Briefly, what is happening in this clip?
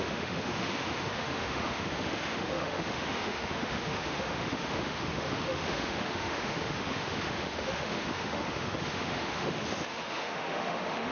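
Steady wind buffeting the microphone over the rush of water around a moving boat.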